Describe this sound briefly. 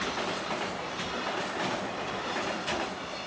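Long container freight train hauled by a JR Freight EF210 electric locomotive, running past at speed, its wagon wheels clattering over the rail joints in a fast, steady rhythm across a steel girder bridge.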